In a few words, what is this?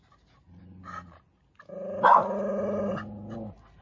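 dog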